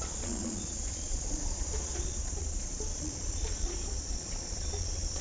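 Insects chirring steadily by a summer reservoir at dusk, an even high-pitched trill with no breaks.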